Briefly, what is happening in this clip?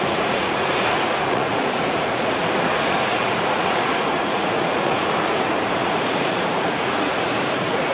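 Boeing 777-300 airliner's jet engines running at low taxi power as it taxis: a steady rushing noise with a faint hum that drifts slightly in pitch.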